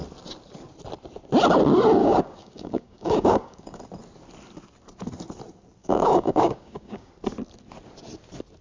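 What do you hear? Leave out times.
A heavy zipper joining a BedRug carpet bed liner's sidewall to its floor section, pulled along in short, irregular strokes, about half a dozen.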